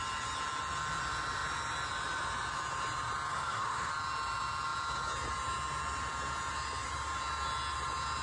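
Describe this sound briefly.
A tiny handheld mini leaf blower running steadily, a whirring hum with a high whine, blowing wet acrylic paint outward from the centre to open a flower bloom on the canvas.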